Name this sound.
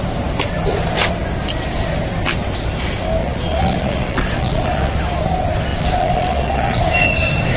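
vegetable cutting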